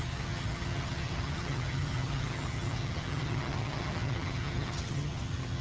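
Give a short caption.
Steady low rumble of road traffic.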